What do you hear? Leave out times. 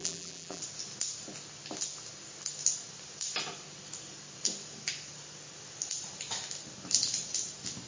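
Panch phoron seeds and dried red chillies frying in hot mustard oil in a steel kadai. The seeds crackle and pop at irregular moments, a sharp click now and then over a faint low hum.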